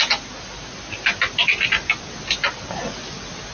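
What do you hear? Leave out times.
Computer keyboard keys clicking faintly in short runs of typing, with pauses between the runs.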